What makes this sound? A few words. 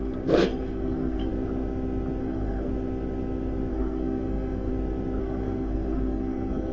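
mains hum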